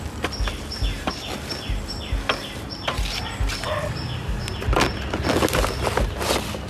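A bird calling a quick series of short, falling chirps, about two a second, over the scraping of a wooden spoon stirring cooked rice in an aluminium pot. Near the end come louder scrapes and crackles as hands handle a banana leaf.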